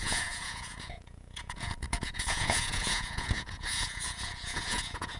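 Handling noise from a hand-held Tachyon XC helmet camera: the hand scrapes and rubs right against the camera and its microphone, with many small clicks and knocks. It comes in two loud stretches with a short lull about a second in.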